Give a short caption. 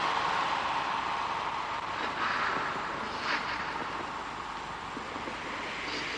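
Film-soundtrack ambience.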